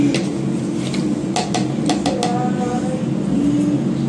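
A few light, separate clicks and clinks of a teaspoon against a bowl as turmeric powder is added to a marinade, over faint steady low background tones.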